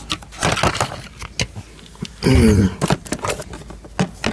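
Clicks and taps of a plastic Blu-ray case and its card slipcover being handled and turned over in the hand, with a short low voiced sound about halfway through.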